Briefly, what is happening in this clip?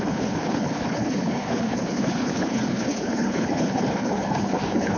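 Kubota DC70 combine harvester's diesel engine running steadily, a constant low hum over machinery noise.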